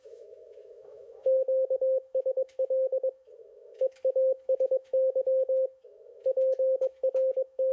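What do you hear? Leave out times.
Morse code (CW) from an Icom IC-746PRO HF transceiver on the 80-metre band: a single steady beep keyed on and off in dots and dashes, with band noise hissing between the characters.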